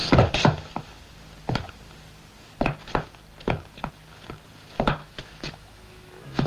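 Footsteps on a flight of outdoor steps: a man climbing and then walking back down, as a string of hard, irregular steps about one to three a second.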